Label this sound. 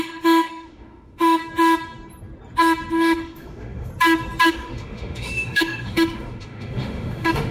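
streetcar horn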